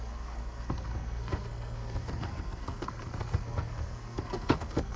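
Computer keyboard being typed on: irregular keystroke clicks that come faster near the end, over a steady low hum.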